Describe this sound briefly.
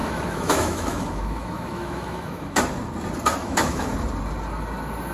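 WhiteGMC WX64 garbage truck running, its engine rising and falling in pitch.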